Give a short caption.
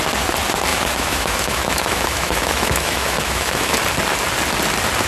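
Steady rain falling.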